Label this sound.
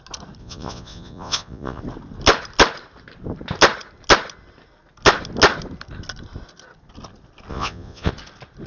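revolver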